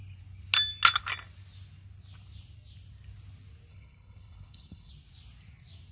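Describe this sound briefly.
Clinks and knocks of china plates and kitchenware.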